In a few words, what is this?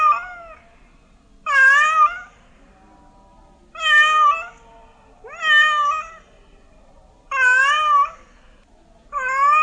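cat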